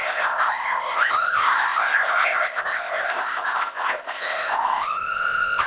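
Several people laughing and shrieking over one another, with one long high-pitched squeal near the end.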